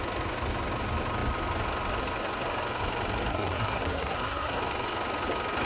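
Steady roar of jet engines running on an airfield flightline, with a thin high turbine whine held throughout; it grows louder right at the end.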